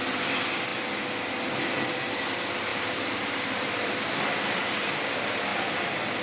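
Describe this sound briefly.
Steady machine noise from a robotic press-brake bending cell: a continuous hiss with a faint hum, broken by a few sharp metallic knocks.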